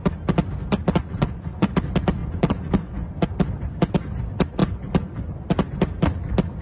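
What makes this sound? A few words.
cracks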